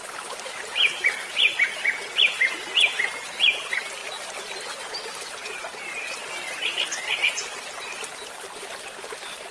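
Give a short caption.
Water pouring out of a culvert pipe into a shallow stream, a steady rushing.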